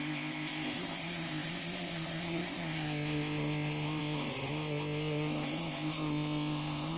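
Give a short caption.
Chainsaw cutting through a fallen log.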